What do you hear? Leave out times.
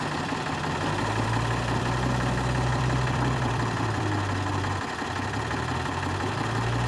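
Diesel engines running: the Sonalika DI-35 tractor idles close by while the JCB backhoe loader's engine revs up and down in repeated swells as it works.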